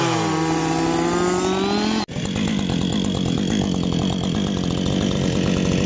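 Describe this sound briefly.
Two-stroke chainsaw engine revved up and down again and again, its pitch rising and falling with each blip of the throttle.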